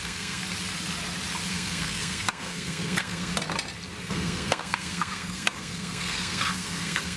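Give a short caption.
Sliced vegetables stir-frying in a hot wok, sizzling steadily while a metal ladle stirs and scrapes them, with frequent clicks against the pan. A steady low hum runs underneath.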